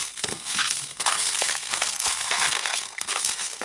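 Bubble-wrap packaging crinkling and rustling in the hands as it is unwrapped, with irregular crackles throughout.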